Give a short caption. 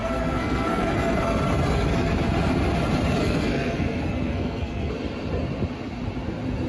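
Electric locomotive hauling FlixTrain passenger coaches along the platform track.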